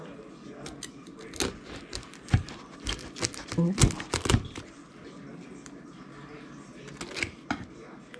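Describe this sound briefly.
A knife cutting through the crisp crackling skin of roasted pork belly on a wooden board.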